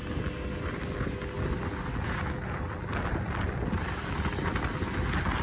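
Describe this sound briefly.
Wind buffeting the microphone.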